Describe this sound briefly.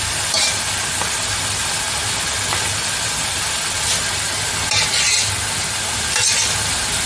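A metal whisk beating rice flour and water in a bowl.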